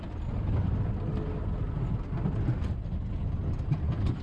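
A jeep running on a rough mud track, heard from inside the cabin as a steady low rumble of engine and road, with knocks and rattles from the bumpy ride.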